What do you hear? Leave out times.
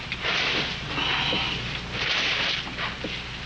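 A string mop swished across the floor in several short strokes, with a few light knocks, over the low hum of an old soundtrack.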